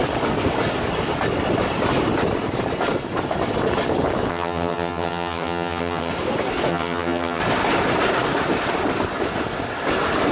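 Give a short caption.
Awami Express passenger train running along the line, its wheels clicking over the rail joints over a steady rumble from the moving coaches.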